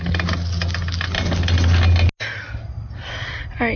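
Bicycle being ridden: rapid irregular clicking over a strong low rumble of wind on the microphone, cut off abruptly about two seconds in and followed by quieter outdoor noise.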